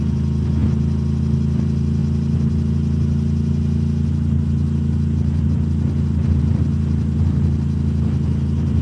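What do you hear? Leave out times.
2021 Triumph Speed Twin 1200's parallel-twin engine cruising at a steady, unchanging speed, heard through British Customs Turnout exhaust tips.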